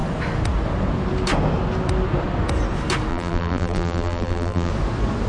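Wind buffeting the microphone of a camera moving along an outdoor path: a steady low rumble, with a few short sharp clicks in the first half.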